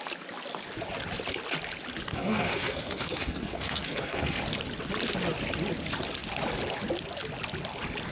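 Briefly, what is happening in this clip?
Splashing in shallow lake water as a person and a boxer dog wade among the stones, with small waves lapping at the shore.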